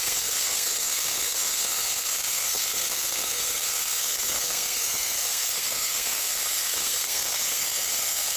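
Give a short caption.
Pressurised gas hissing loudly and steadily from a CNG skid's pipework, with no pauses.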